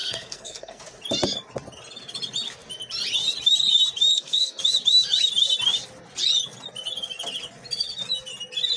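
Canary nestlings begging while being hand-fed, a rapid run of short high chirps that comes and goes in spells. Two light knocks about one and a half seconds in.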